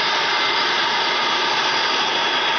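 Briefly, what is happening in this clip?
Boeing 727-281 Advanced Super 27's three Pratt & Whitney JT8D turbofans.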